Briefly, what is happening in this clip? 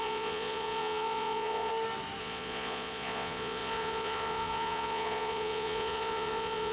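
Multi-spindle CNC router running, its high-speed spindle motors giving a steady high whine over a rushing noise as it cuts round holes in an aluminium composite panel.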